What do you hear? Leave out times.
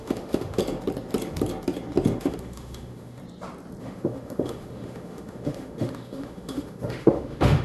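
Metal wire whisk beating thick chocolate cake batter by hand in a glass bowl, clicking and tapping against the glass in quick, uneven strokes as the flour is worked in. There are a few louder knocks.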